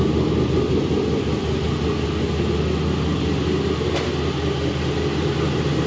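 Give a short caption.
LS V8 engine in a GMC Syclone idling loudly and steadily through its exhaust with cutouts, on one of its first cold starts.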